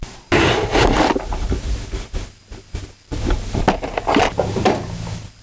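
Rustling and scraping handling noise with sharp knocks, the loudest about three and a half seconds in and again about half a second later.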